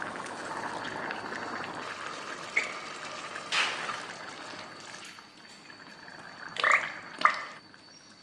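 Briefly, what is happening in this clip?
Sliced mushrooms tipped into a steel pot of frying beef, the sizzle slowly dying down as the food cools. A wooden spoon stirs the pot.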